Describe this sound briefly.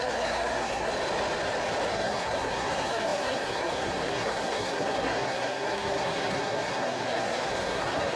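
A long freight train of tank cars rolling past: steady noise of steel wheels running on the rails, with a clickety-clack of wheels over rail joints.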